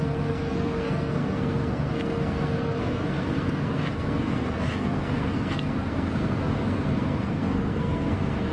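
Ammann AV110X tandem asphalt roller's diesel engine running steadily as the roller moves over fresh asphalt, with a steady whine over the engine that fades about halfway through.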